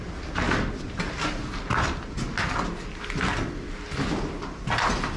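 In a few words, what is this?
footsteps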